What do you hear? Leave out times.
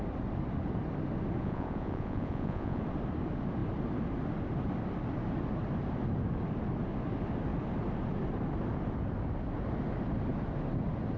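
Muddy floodwater rushing and pouring over dam spillways in a steady torrent, with wind buffeting the microphone.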